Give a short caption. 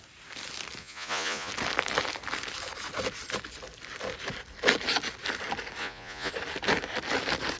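Foil-faced insulation sheet crinkling and tearing as it is handled and cut with a knife: uneven scratchy rustling with brief pauses.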